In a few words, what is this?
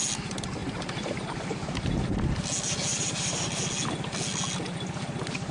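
fishing reel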